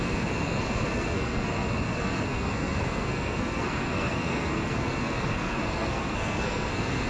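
Steady beach ambience: an even rushing noise, heaviest in the low end, with no changes in level.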